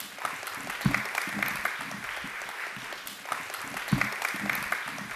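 Audience applauding, with steady dense clapping. Two low thumps come through it, the first about a second in and the second three seconds later.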